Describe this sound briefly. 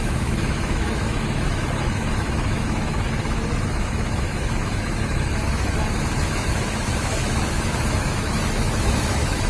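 Steady rushing noise of sea and wind along the shore, with a faint, steady low hum from a distant fishing boat's engine.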